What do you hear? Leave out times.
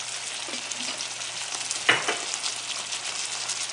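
Ground beef in tomato sauce sizzling in a frying pan, with a wooden spoon stirring it and knocking against the pan now and then.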